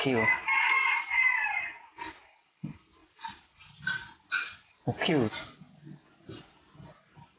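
A man's voice slowly sounding out the Vietnamese syllables 'ờ' and 'kiêu' as an approximation of the English 'acute', with scattered computer keyboard clicks in between. Over the first syllable comes a long, high, held call lasting about two seconds.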